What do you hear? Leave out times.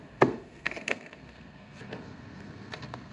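Plastic trim pieces being pressed and snapped into place on a motorcycle's body panels: about a dozen sharp, irregularly spaced clicks and taps.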